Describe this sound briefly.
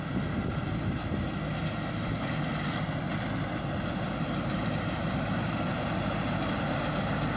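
Rice combine harvester running steadily while it harvests, its engine giving a constant hum.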